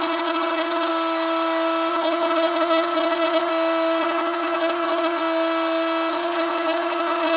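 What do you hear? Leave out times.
Trim router running at full speed in a router table, a steady high whine while a wooden workpiece is pushed across the bit on a push-block sled, cutting a slot.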